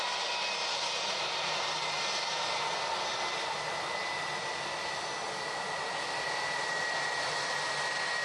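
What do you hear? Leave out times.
Jet airliner's turbofan engines running: a steady rush of engine noise with a high whine held at nearly one pitch.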